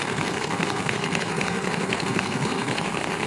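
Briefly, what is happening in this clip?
Handmade miniature W32 engine of 47.5 cc running steadily at speed: a fast, even mechanical clatter.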